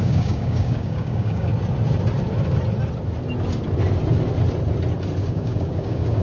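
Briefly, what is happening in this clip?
Steady low rumble of a small sightseeing road train running, heard from aboard.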